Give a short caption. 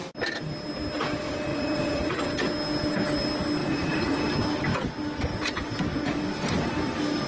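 Machinery running: a steady hum and a faint high whine with many sharp, irregular clicks and ticks.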